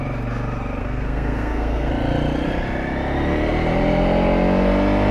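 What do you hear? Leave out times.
Honda CRF300L single-cylinder dual-sport engine pulling away and accelerating.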